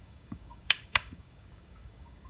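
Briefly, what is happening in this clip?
Scattered sharp clicks and light knocks from hands handling metal motorcycle parts, denser in a cluster later on.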